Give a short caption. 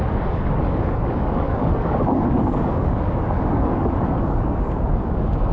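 Low, steady rumble of a glacier front calving, as huge blocks of ice break off and collapse.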